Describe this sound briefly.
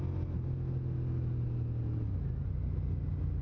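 Motorcycle engine accelerating from a standstill.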